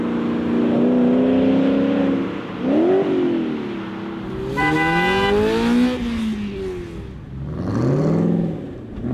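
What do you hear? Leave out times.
Spyker C8 sports cars' 4.2-litre Audi V8 engines accelerating and passing one after another.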